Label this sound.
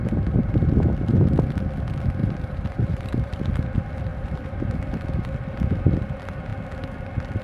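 container ship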